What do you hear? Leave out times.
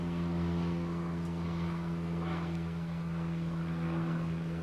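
An engine running steadily, a constant hum that holds one pitch without rising or falling.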